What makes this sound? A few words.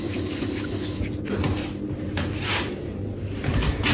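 water tap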